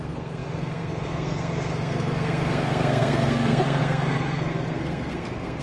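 A motor vehicle passing: a steady low engine hum whose noise swells to its loudest about halfway through, then fades.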